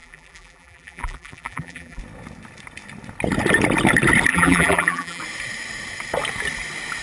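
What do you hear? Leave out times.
Scuba diver breathing through a regulator underwater.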